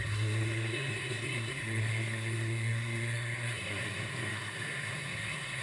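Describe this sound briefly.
1965 BTM Cheetah roadster's small-block Chevrolet V8 under hard acceleration, heard from the open cockpit.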